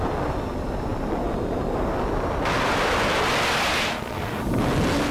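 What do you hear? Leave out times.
Wind rushing over the onboard camera's microphone on a TBS quadcopter in flight.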